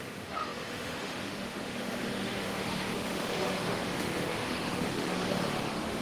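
A motor vehicle passing by: a broad engine-and-road noise that grows louder through the first half and fades toward the end.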